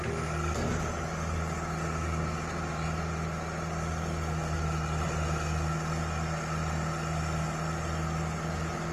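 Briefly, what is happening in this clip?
Diesel excavator engine running steadily, heard from a distance.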